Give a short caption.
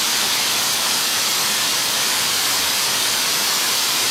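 Rows of bobbin braiding machines running together: a loud, steady, even din, strongest in the high range, with no separate beats.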